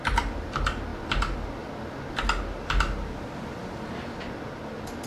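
Computer keyboard keys being tapped: a handful of sharp clicks in quick pairs over the first three seconds, then two faint taps near the end.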